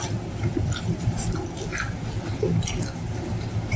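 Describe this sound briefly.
A person chewing a mouthful of sub sandwich with the mouth closed: faint, wet mouth clicks and smacks over a low steady room hum.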